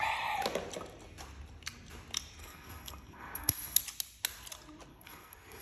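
A person eating: a short, loud mouth sound near the start, then quieter chewing with a few sharp clicks about halfway through.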